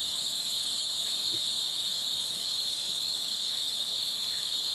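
Steady, high-pitched insect chorus, unbroken and even throughout.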